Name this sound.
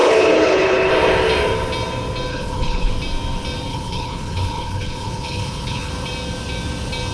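steam locomotive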